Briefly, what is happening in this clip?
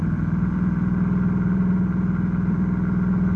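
2015 Chevrolet Camaro RS engine idling through its dual exhaust, heard from behind the car.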